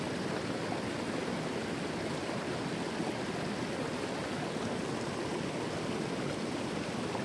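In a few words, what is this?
stream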